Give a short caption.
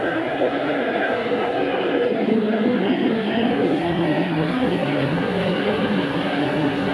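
Driverless light rail train running: a loud steady rumble and rush of wheels and car.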